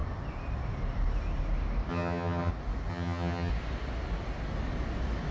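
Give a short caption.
Steady traffic rumble and hiss from vehicles crossing the road bridge overhead, heaviest in the deep low end.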